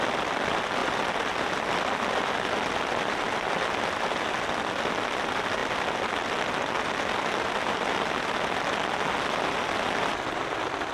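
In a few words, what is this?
rain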